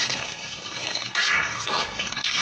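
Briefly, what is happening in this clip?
A spoon stirring chicken and shiitake mushrooms through a bubbling soy-sauce braise in a metal pan, scraping the pan in several short strokes over a steady sizzle.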